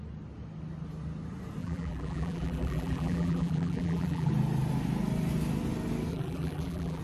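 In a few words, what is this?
vehicle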